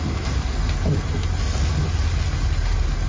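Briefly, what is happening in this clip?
Steady rumble and hiss of a commercial gas grill running, with faint sizzling of skewers cooking on it.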